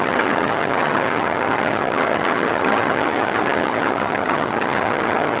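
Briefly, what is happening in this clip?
Steady hiss of falling rain, with a fine, even patter.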